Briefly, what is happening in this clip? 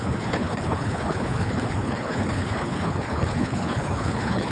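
Mountain river rushing over boulders and small cascades: a steady, even roar of white water.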